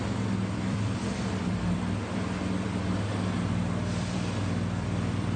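Classic car engine running at a steady idle, a low even note with no revving.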